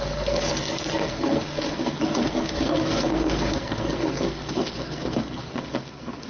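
H0e-scale model steam locomotive running past on its track: a steady electric-motor and gear whir with irregular small clicks from the wheels on the rails, growing louder to about the middle and then fading as it moves away.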